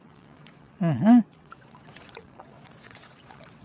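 Water lapping and wind around a small outrigger boat on choppy sea, with scattered light ticks. About a second in, a man makes a brief wordless vocal sound that dips and then rises in pitch, the loudest thing here.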